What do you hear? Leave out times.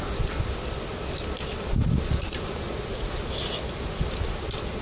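A person chewing crunchy food, with scattered light clicks of a utensil on a plate.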